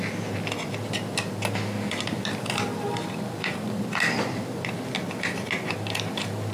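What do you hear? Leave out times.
Light, irregular clicks and taps of metal tweezers picking at a headphone circuit board in its plastic ear cup.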